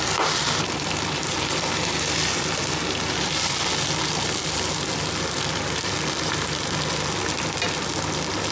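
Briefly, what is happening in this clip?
Fried eggplant and potato slices sizzling in hot oil in a pan while a wooden spatula stirs them.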